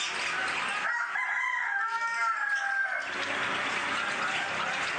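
A rooster crows once, a single long call of about two seconds beginning a little over half a second in. Behind it runs the continuous chirping din of many small caged birds.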